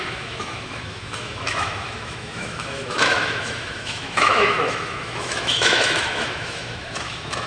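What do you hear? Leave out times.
Pickleball paddles striking the hard plastic ball and the ball bouncing on neighbouring courts.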